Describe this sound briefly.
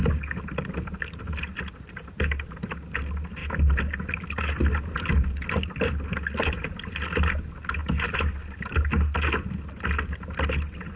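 Ocean chop slapping and sloshing against a plastic Hobie kayak hull, heard close through the bow-mounted camera as irregular knocks over a steady low rumble.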